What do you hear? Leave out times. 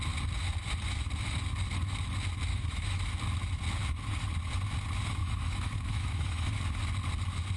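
Motorcycle running at steady road speed, heard from a camera on its handlebars: a continuous low engine rumble mixed with wind rush.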